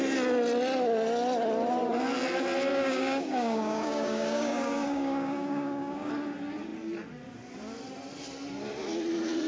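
Engines of lowered VW Beetle autocross cars racing on a dirt track, revving up and down as they are driven hard. The sound falls away about seven seconds in and rises again near the end.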